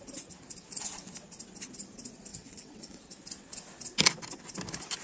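Soaked millet grains clicking and pattering as a hand scoops them and lets them fall into a terracotta clay dish: a run of faint small clicks, with one louder knock a little after three and a half seconds in.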